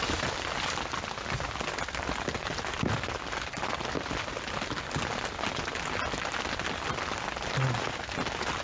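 Light rain pattering, with scattered drops ticking close by, and one sharp knock about two and a half seconds in.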